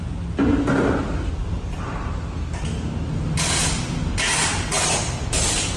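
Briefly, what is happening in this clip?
Wet string mop swishing across a tiled floor, about five quick strokes in a row.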